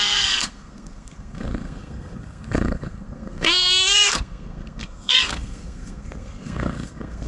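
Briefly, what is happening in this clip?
Young domestic cat meowing loudly, about six separate calls.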